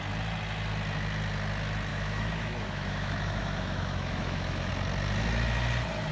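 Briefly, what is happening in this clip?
Yanmar EF453T tractor's diesel engine running steadily as it drives a rear rotary tiller through the soil.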